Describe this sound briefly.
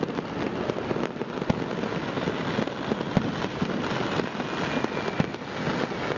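Dense, unbroken barrage of fireworks and firecrackers going off all across a city, many bangs and crackles overlapping with no pause, with a few faint whistles falling in pitch.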